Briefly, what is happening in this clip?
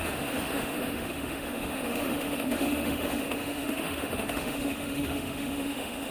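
Mountain bike rolling fast down a loose, dusty dirt and rock trail: tyres on dirt and the bike rattling.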